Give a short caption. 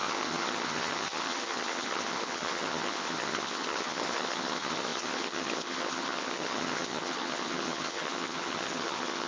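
Floodwater rushing through a swollen drain and over a flooded street: a steady, loud noise of fast-flowing water.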